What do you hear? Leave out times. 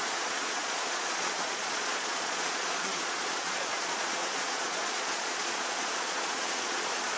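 Kozyrek waterfall on the Kobalar-Su river: a thin fall of water spilling over a rock ledge and splashing onto stone, a steady rushing hiss.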